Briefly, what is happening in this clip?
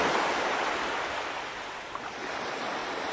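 Small sea waves lapping and washing up a sandy beach.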